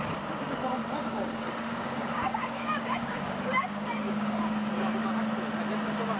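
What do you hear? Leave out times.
Unimog truck's engine running steadily at low revs as the truck creeps through a muddy water crossing toward a stuck off-roader.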